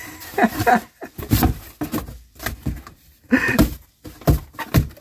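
Cardboard box being knocked and scraped: irregular dull thumps and rustling scrapes as a hand presses and rubs its flap and a cat inside moves against it.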